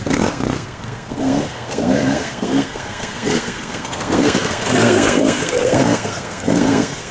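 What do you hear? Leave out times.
Enduro dirt bike engines revving hard and blipping the throttle as riders climb a rocky trail, the engine note surging up and down in pitch with sharp bursts.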